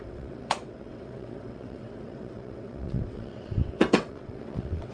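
Plastic makeup compacts being handled on a table: a sharp click about a second in, a few soft knocks, then a quick double click near the end.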